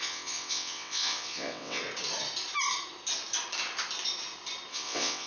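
A parrot's short calls: a quick falling two-note whistle about two and a half seconds in and brief low calls near the end, among scattered rustling and clicking.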